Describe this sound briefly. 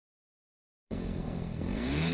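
Motorcycle engine in traffic, revving up and down as the rider accelerates and shifts.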